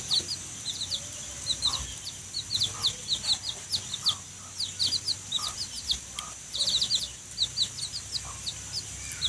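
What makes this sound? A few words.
chicks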